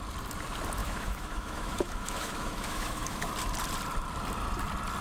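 Chinook salmon thrashing and splashing at the surface beside the boat as it is netted. Under it run the boat's steady engine hum and wind on the microphone.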